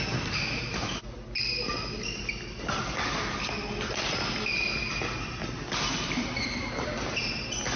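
Badminton rally: sharp racket-on-shuttlecock hits every second or two, mixed with many short high-pitched squeaks of court shoes on the sports mat, echoing in a large hall.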